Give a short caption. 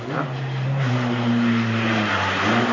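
Rally car's engine approaching and passing, revving hard as it takes a corner.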